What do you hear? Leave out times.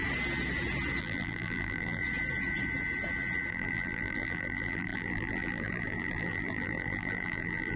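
Single-shaft can shredder running.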